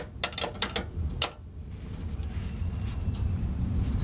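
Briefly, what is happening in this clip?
Metal wrenches clinking and scraping on the fuel line nuts and filter as the lines on a new fuel filter are tightened: irregular sharp clicks and clanks over a steady low hum.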